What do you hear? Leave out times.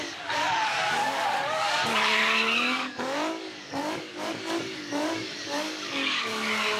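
Rally car engine revving hard and shifting up through the gears, the pitch climbing in steps, with tyre squeal as the car slides.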